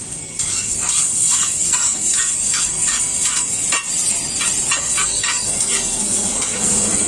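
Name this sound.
spatula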